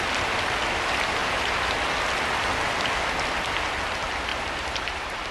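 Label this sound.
rain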